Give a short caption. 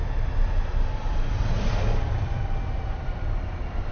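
Electric drive motor of a Peterbilt Model 579 electric truck whining under way, heard inside the cab over a steady low road rumble.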